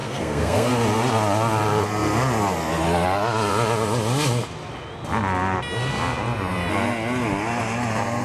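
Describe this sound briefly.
Sidecar motocross outfits' engines revving hard, their pitch rising and falling with the throttle as they race through corners and climbs.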